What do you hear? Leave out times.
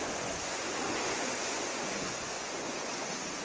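Fast river water rushing and splashing around a whitewater kayak running small rapids.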